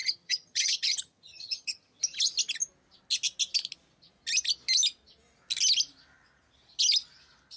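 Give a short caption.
Rosy-faced lovebirds chirping.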